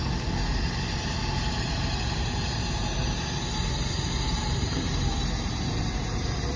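Steady low engine rumble, with faint engine notes rising and falling now and then.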